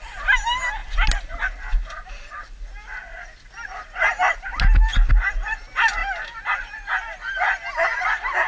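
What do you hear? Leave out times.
A harnessed team of sled dogs yelping and barking all at once, many rising-and-falling yelps overlapping.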